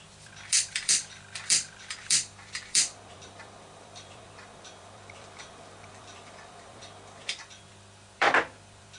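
Handheld piezo gas lighter clicking as it is fired at a solid fuel tablet to light the steam engine's burner: five sharp clicks within the first three seconds, then a loud double click near the end.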